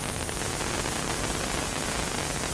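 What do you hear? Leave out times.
Audio from a blank VHS tape playing back: steady static hiss with fine crackling throughout.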